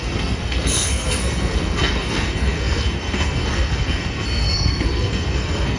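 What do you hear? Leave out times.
Freight train cars rolling past: a steady low rumble of steel wheels on rail with rail-joint clicks, and brief high wheel squeals now and then.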